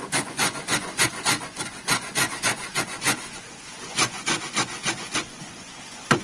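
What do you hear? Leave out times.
A lemon being grated on a stainless-steel box grater.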